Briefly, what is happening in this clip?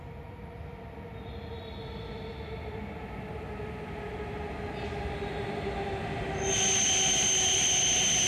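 An E7/W7-series Hokuriku Shinkansen train arriving along the platform. Its running sound grows steadily louder with a slowly falling hum.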